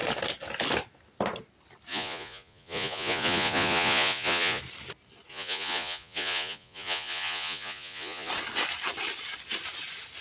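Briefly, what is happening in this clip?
Metallised plastic Cheetos snack bags crinkling and tearing as they are handled and pulled open.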